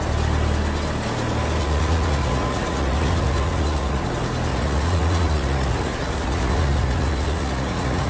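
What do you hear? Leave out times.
Wheat threshing machine running.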